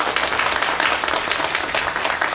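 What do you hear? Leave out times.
Audience applauding.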